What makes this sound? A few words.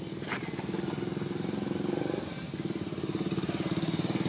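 engine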